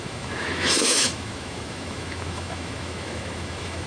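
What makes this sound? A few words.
breath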